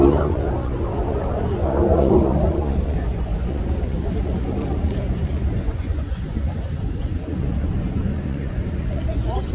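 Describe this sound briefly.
A steady low engine hum that holds one pitch throughout.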